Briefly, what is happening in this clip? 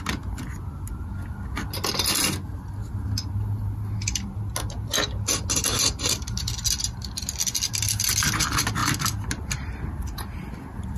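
Hard plastic marble-run track pieces and tubes clicking and rattling as they are fitted together and pressed into place by hand, in irregular clusters of small clicks.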